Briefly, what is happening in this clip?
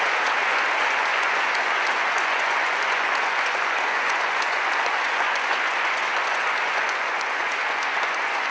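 Audience applauding.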